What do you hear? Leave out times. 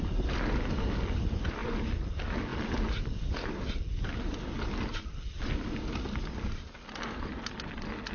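Mountain bike riding fast down a dirt jump line: wind rushing over the microphone and tyres rolling on packed dirt, the noise dropping away briefly several times.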